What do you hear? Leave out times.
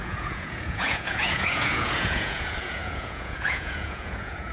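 Brushless electric drivetrain of an Arrma Typhon TLR Tuned 1/8 RC buggy (1650 kV Max6 motor on 6S) whining up and down in short throttle blips on light throttle, with tyre noise on concrete. There are several rising and falling whines.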